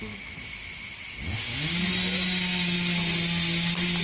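A small engine revs up about one and a half seconds in and then runs at a steady speed, a steady hum with a hiss over it. A single sharp click comes near the end.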